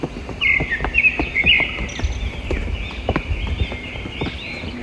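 Birds chirping and calling outdoors, with a few loud chirps in the first two seconds over a steady high-pitched background hiss, and scattered light knocks.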